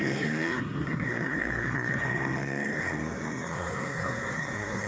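Motorcycle engine running under way, its pitch climbing steadily as it gathers speed, with a steady high whine alongside.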